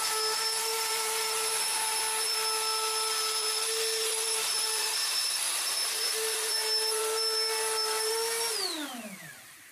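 Handheld plunge router running at a steady high speed as it is pushed along a radius-jig sled, cutting a 10-inch radius into a Blackwood Tek fretboard. About eight and a half seconds in it is switched off and its pitch falls as the motor winds down.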